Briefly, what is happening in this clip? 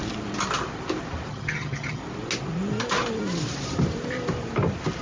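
A domestic cat's low growling moan, rising and falling in pitch, the sound of a cat displeased at being handled, with a few sharp clicks and light knocks of handling.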